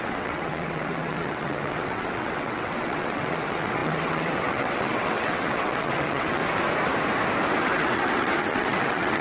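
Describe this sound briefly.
Swollen, muddy stream in flood, rushing water churning over its bed in a steady rush of noise.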